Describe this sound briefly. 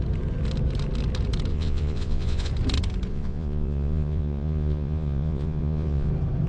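Mitsubishi Fuso Aero Ace coach's diesel engine droning with tyre and road noise, heard from inside the passenger cabin. The engine's pitch shifts several times as the bus drives on.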